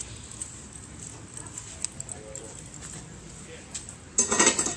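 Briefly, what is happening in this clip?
Scattered light clicks and clinks.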